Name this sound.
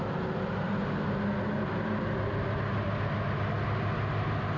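circular saw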